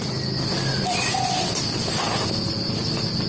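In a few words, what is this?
dove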